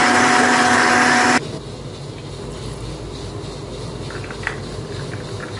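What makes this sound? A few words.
blender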